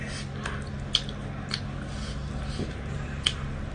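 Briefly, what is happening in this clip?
Close-up eating sounds: scattered sharp, wet clicks and smacks from chewing and from fingers working chicken in curry.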